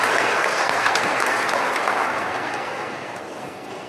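Audience applauding, the clapping dying away over the last two seconds.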